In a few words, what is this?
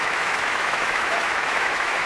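audience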